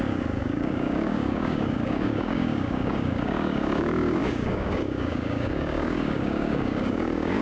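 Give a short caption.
Yamaha YZ450FX single-cylinder four-stroke dirt bike engine, heard from the rider's helmet.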